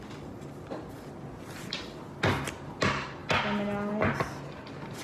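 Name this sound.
knocks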